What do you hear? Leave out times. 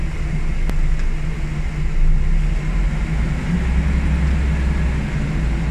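Scania L94UB single-deck bus under way, heard from inside the saloon: its diesel engine's steady drone with road noise, the engine note shifting as the throttle changes.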